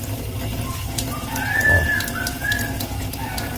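Thin stream of tap water trickling into a stainless-steel sink, with a steady low hum underneath. A few short high chirps come about halfway through.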